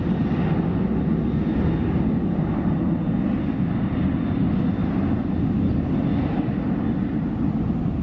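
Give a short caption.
Jet engines of a Boeing 737 airliner running as it rolls along the runway: a loud, steady, even rush of engine noise heard from a distance.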